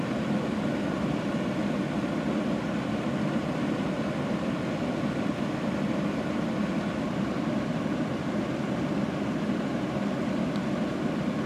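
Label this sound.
rumble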